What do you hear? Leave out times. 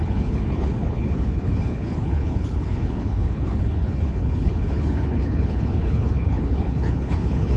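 Arizona Eastern Railway freight train of boxcars rolling past at low speed: a steady heavy rumble of wheels on rail with scattered clacks over the joints.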